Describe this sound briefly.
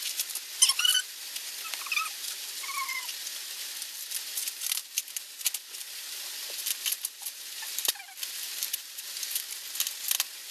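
Scattered clicks and rustles of hands handling things on a table.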